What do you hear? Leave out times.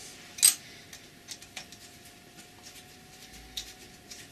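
A steel hex key clicking and scraping in the socket-head cap screws as the bed wiper retaining plate is tightened back onto a Colchester lathe saddle. Scattered sharp metallic clicks.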